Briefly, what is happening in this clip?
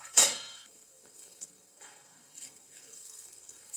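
Uttapam batter sizzling on a hot tawa griddle, with a steel spatula scraping and tapping the pan many times.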